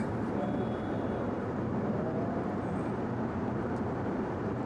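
Steady road and engine noise of a car driving at speed, heard from inside the cabin, with a faint thin whine for a couple of seconds early on.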